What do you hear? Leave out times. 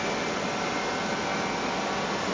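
Plastic bag factory machinery running: a steady mechanical din from a blown-film extrusion line.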